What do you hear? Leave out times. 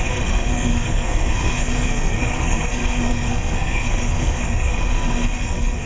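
Empty aluminum coal cars of a freight train rolling past: a steady rumble of steel wheels on rail. Thin steady ringing tones run over it.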